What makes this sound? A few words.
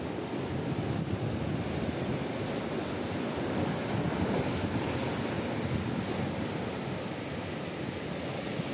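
ocean waves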